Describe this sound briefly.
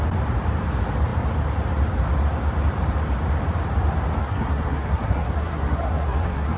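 Steady outdoor ambient noise: a constant low rumble under an even hiss, with no distinct events.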